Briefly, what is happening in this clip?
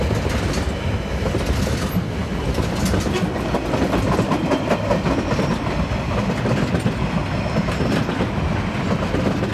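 TasRail freight train led by two diesel-electric locomotives passing: the locomotives grow louder on approach and go by with a steady low tone. The empty container and log wagons follow, clicking rhythmically over the rail joints.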